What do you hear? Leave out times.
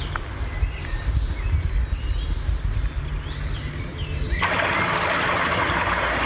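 Small birds chirping and calling in quick, repeated phrases over a low rumble.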